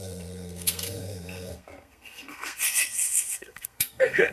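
Dog growling at its own reflection: a low, steady growl lasting about two seconds, then a short sharp sound near the end as a second growl begins.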